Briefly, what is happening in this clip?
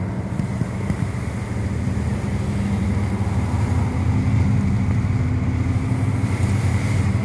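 Dodge Charger's engine idling steadily, heard from the cabin.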